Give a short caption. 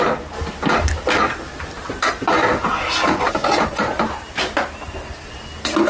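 Irregular clicks, taps and scrapes of a rice paddle against an electric rice cooker's inner pot and a plastic plate as rice is dished out.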